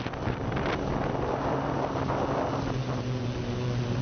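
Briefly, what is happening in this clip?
Multirotor drone's electric motors and propellers buzzing in flight, heard from the camera mounted on the drone, with wind noise.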